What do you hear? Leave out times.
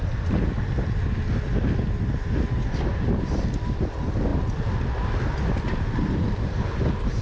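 Steady wind noise buffeting an action camera's microphone on a mountain bike ridden at speed, with the tyres rolling on a smooth forest road beneath it.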